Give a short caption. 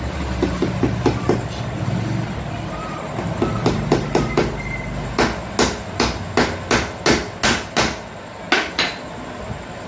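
Hammer tapping plastic corner joiners into the channels of a mosquito-net window frame.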